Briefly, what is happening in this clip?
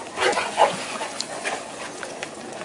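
Two Cane Corso dogs playing rough in the snow: irregular dog sounds, panting and short vocal noises among scuffling, through most of the stretch.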